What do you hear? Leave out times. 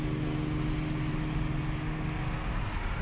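Car driving at speed, heard from inside the cabin: steady engine hum and road rumble.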